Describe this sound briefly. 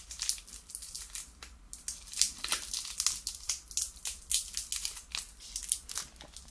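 Plastic candy wrapper being torn open and crinkled by hands: a dense run of sharp crackles.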